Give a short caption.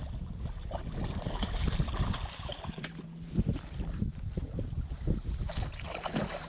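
A hooked pike thrashing and splashing at the water's surface beside a small boat, with strong wind buffeting the microphone.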